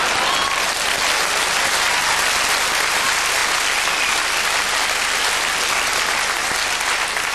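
Studio audience applauding steadily, mixed with laughter as it breaks out at the start.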